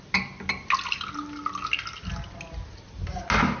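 Pink drink poured from one glass tumbler into another, trickling and dripping, with light clinks of glass on glass. Near the end a glass is knocked down sharply onto the tray.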